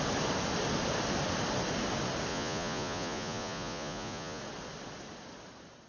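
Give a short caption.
Steady rushing of a waterfall cascading down over boulders, a loud even hiss.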